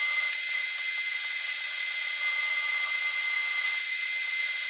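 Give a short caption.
Electric heat gun running with a steady high-pitched whine and a hiss of blown air.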